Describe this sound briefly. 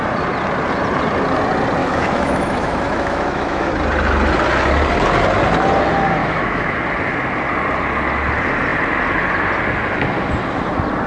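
Road traffic: a continuous rush of vehicles, swelling and fading as they pass.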